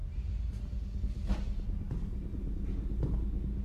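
A low, steady rumbling drone, typical of a film-score underscore, with a few faint, brief rustles over it.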